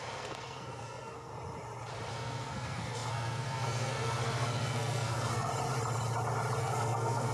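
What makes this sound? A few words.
train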